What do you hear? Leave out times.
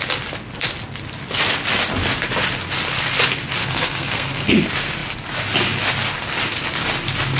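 Clear plastic parcel wrap crinkling and crackling as it is cut with scissors and pulled open.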